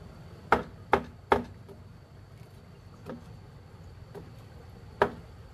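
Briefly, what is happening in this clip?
Knife chopping on a wooden cutting board in sharp, irregular strokes, about seven loud chops with lighter taps between. A steady high insect drone runs behind.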